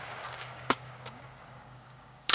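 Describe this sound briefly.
Ruger AR556 5.56mm semi-automatic rifle fired in a long string of about thirty shots, each with a ringing echo.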